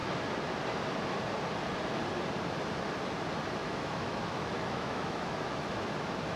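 Steady, even rushing hum with faint steady tones from an E6-series shinkansen standing at a station platform, its onboard equipment running while it waits.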